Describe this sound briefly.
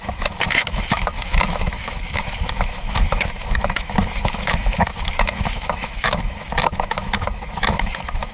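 Dry grass stems swishing and scraping against a camera strapped to a running dog, with rapid irregular clicks and knocks from its footfalls and the jostling mount.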